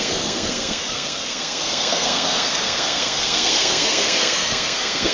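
Small waves breaking and washing up a sandy beach: a steady hiss of surf that slowly eases and builds again, with some wind on the microphone.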